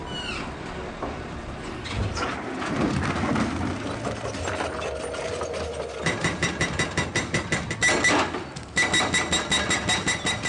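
Hydraulic breaker on a CAT 335F excavator hammering rock in rapid, evenly spaced strikes, about six a second with a metallic ring, in two runs with a short pause between them. Before it starts, heavy machinery engine noise.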